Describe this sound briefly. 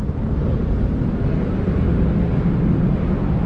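Steady low rumble of street and station ambience, traffic and engines.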